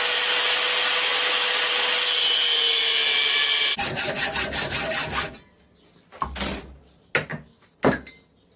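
Angle grinder with a cutting disc running steadily at full speed while cutting through mild-steel square bar. About three and a half seconds in it gives way to a second and a half of rapid pulsing, then a few separate knocks, and near the end a steady rushing noise from a gas forge.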